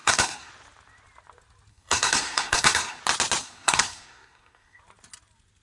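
Automatic weapons firing blanks in short bursts of three or four rapid shots: one burst just after the start, then four bursts in quick succession from about two to four seconds in.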